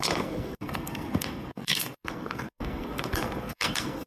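Plastic keycaps clicking and clacking as they are handled and set into a clear plastic compartment tray: a handful of separate sharp clicks. The sound cuts out completely for a moment several times.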